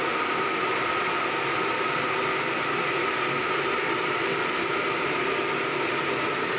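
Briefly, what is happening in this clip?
Steady, loud machinery running noise with a constant high hum, unbroken throughout.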